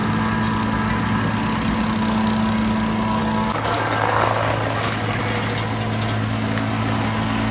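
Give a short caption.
Asphalt paver's diesel engine running steadily with a constant low hum, with scattered scrapes and clicks from asphalt rakes working the fresh mix.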